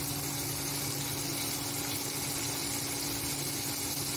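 Chicken pieces sizzling steadily as they fry in oil in a nonstick pan, over a constant low hum.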